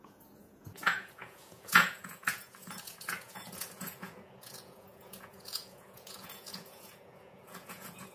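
Dry Maggi instant noodles being crushed by hand in a bowl: irregular crackling and crunching of the brittle noodle block breaking into small pieces, with a louder crunch about two seconds in.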